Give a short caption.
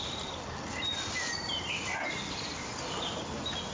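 Garden birds chirping in short calls over a steady background hiss.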